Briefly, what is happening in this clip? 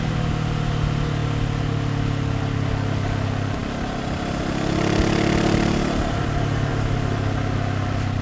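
Honda CL500 parallel-twin engine through an aftermarket Arrow exhaust on a city ride.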